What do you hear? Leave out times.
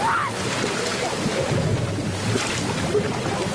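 Strong wind storm, a heavy, steady rumbling rush of noise.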